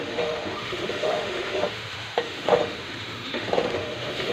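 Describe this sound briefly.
Meat and onions sizzling as they brown in a steel pot on a gas burner, with the irregular scrape and knock of a spoon stirring them against the pot.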